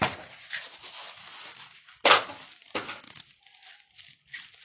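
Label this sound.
rustling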